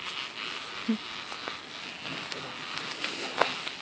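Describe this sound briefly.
Odder pram's wheels rolling over a road: a steady crackling hiss with scattered sharp clicks.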